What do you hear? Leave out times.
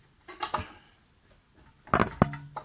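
A steel pry bar knocking and scraping against metal on the engine.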